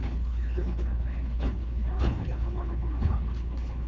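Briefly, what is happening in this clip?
A JR West 223 series electric train running, heard from on board: a steady low rumble.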